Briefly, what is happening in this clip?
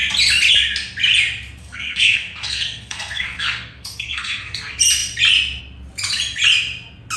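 Budgerigars chattering: a fast, unbroken run of short chirps and squawks.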